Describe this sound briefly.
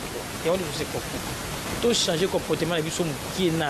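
Speech with a steady hiss underneath.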